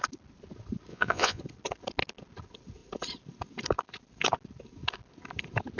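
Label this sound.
footsteps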